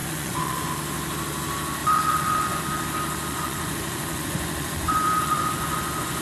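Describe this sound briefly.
Diesel-electric CC 206 locomotive engines running with a steady drone as a train pulls into the platform.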